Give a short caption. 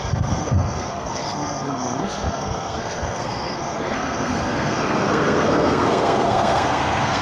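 A car passing on the road.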